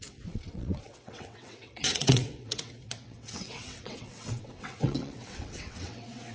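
Handling noise: clothes rustling and things knocking against a cardboard box in irregular knocks, with one louder clatter about two seconds in.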